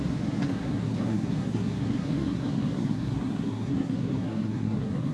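Miniature ride-on train running along its track: a steady, even engine drone.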